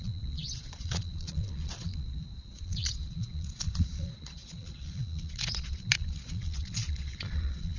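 Knife cutting an onion by hand, with scattered clicks and taps of the blade. Behind it are a steady high-pitched drone and a short chirp about every two and a half seconds.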